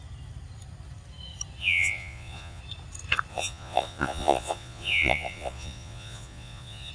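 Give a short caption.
A macaque crunching and chewing cucumber.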